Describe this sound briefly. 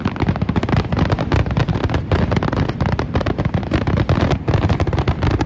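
Fireworks display.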